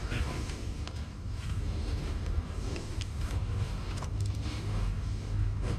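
Steady low rumble of wind and handling noise on the camera's microphone, with a few faint, sharp clicks spread through it.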